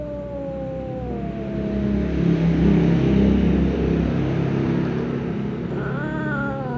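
Cat caterwauling in a standoff with another cat: a long drawn-out yowl sliding down in pitch, a louder low growl in the middle, then a second yowl that rises and falls again near the end.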